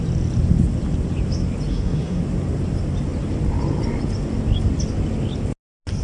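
Outdoor ambience: a low, uneven wind rumble on the microphone with a few faint, scattered bird chirps. The sound cuts out completely for a moment near the end.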